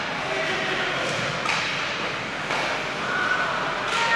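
Ice hockey rink sound during play: a steady hiss of skates on the ice under spectators' shouting voices, which build near the end, with a few sharp clacks of sticks on the puck.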